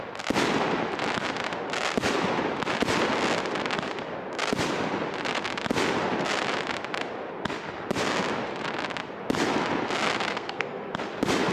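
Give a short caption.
A 19-shot 30 mm fireworks cake firing: launch thumps and aerial bursts follow one another, with the crackle of glittering stars between them.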